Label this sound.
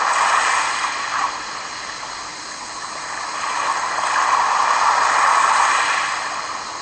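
sea waves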